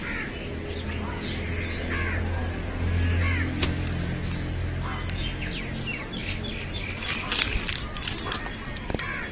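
Birds chirping and calling, with crows cawing among them. A low steady hum sits under the calls for the first half, and a few sharp clicks come near the end.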